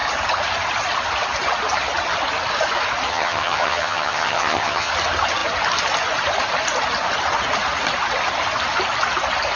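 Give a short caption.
Shallow stream flowing steadily, a constant rushing of water with a few faint clicks.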